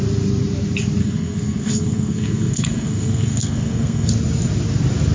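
A long-tailed macaque grooming another's fur, with about five small sharp clicks as it picks and nibbles, over a steady low rumble.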